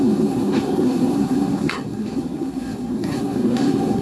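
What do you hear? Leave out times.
Metal spatula scraping and tapping on a large flat iron griddle as chow mein noodles and egg are stir-fried, with irregular sharp clinks over a steady frying noise.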